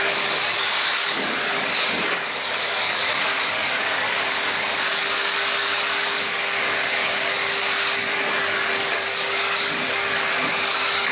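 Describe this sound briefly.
Henry Wash carpet washer's vacuum motor running steadily with a constant whine, its floor tool sucking water back out of a wet rug. The sound dips briefly a couple of times.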